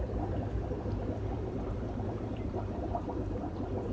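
Aquarium sponge filters bubbling steadily as air from an air pump rises through the tank water, with a constant low hum underneath.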